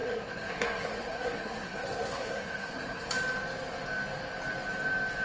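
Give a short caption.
HH-916F slow juicer running steadily with a constant high tone as its auger crushes almonds, with a few short sharp cracks along the way.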